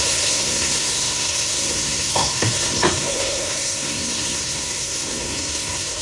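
Marinated chicken pieces frying in hot oil in a nonstick pot, a steady sizzle, while a wooden spatula stirs them. Two short knocks come near the middle.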